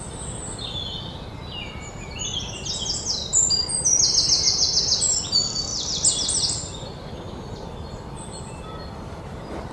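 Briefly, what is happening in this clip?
Outdoor chirping.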